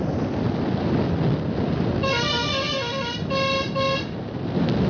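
Vehicle horn sounding a short run of stepped notes, about two seconds in and lasting about two seconds, over a steady low rumble of wind and road noise.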